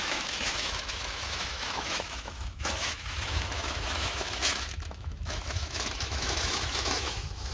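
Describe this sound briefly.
Masking paper and tape being peeled off painted bus window frames and crumpled by hand: a run of tearing, crinkling paper broken by a few short pauses.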